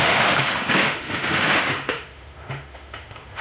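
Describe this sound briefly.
Paper fast-food bag rustling and crinkling as it is handled and unpacked.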